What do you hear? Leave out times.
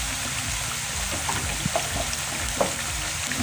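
Raw potato wedges frying in hot oil in a nonstick pan: a steady sizzling hiss with scattered sharp pops and crackles as more wedges are added to the oil.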